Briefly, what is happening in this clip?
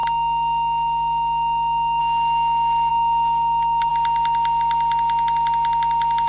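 Steady single test tone from an audio oscillator, modulating a CB transmitter while its FM deviation is set in the service menu.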